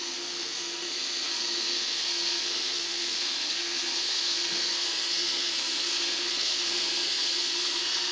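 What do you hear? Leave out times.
Small electric gear motors whirring steadily with a constant hum.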